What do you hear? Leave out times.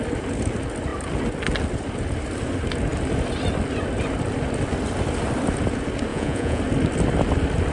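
Wind buffeting the microphone over the rumble of a bicycle's tyres on asphalt while riding, a steady noisy rush with a few faint ticks.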